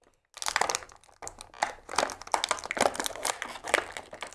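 Plastic blister packaging crinkling and crackling as a toy figure is worked out of its moulded bubble. The crackle starts about half a second in and goes on in quick irregular bursts.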